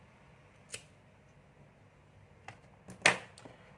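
Handling clicks on a tabletop: one light click about a second in, then a quick cluster of clicks near the end, the loudest a sharp knock as a plastic disposable lighter is set down and a multimeter test probe is picked up.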